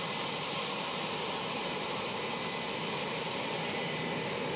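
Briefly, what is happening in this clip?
EA-18G Growler's twin General Electric F414 turbofan engines running at low taxi power.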